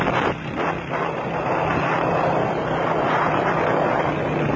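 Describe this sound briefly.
Wind buffeting the microphone of a phone filming from a moving vehicle, with the steady drone of a motorcycle engine underneath.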